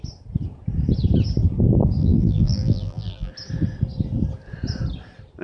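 Small birds chirping in quick, scattered calls over irregular low rumbles and thumps, which are loudest in the first half.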